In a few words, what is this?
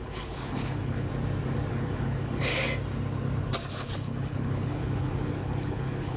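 hum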